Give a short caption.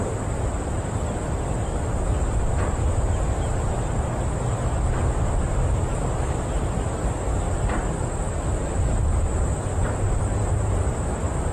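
Steady high-pitched insect trill. Now and then there are brief rustles and clicks of tent fabric and a tent pole being handled.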